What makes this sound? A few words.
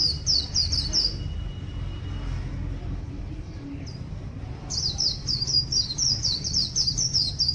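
white-eye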